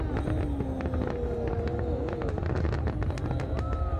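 Large aerial fireworks display: a steady low rumble of shell bursts overlaid with dense crackling.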